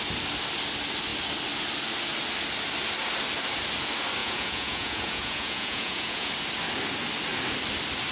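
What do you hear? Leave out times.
High-pressure washer lance spraying water onto the front of a truck.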